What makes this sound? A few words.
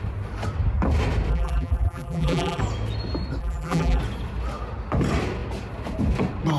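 footsteps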